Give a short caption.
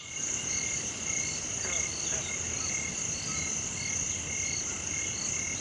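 Night chorus of frogs croaking over a steady high insect drone.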